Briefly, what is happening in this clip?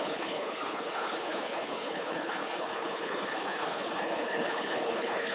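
Hoover Power Scrub Deluxe FH50150 carpet washer running, pushed back and forth over carpet in cleaning strokes: a steady motor drone with a whine whose pitch wavers slightly.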